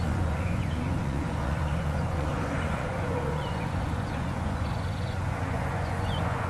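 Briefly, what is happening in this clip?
A steady low engine hum, its pitch shifting a couple of times, with a few faint clicks.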